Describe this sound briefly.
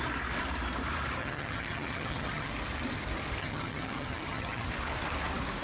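Steady engine rumble and rushing road noise of a motor vehicle running.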